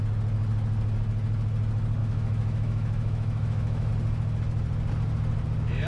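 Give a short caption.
The engine and road noise of a 1998 Damon Intruder motorhome at a steady cruise, heard inside the cab as an even low drone that does not rise or fall. The engine is running smoothly after a new distributor and fuel sending unit were fitted.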